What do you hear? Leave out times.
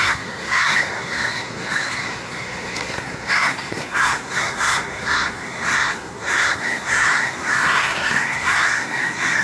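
Many birds calling over and over, short calls following one another in quick succession.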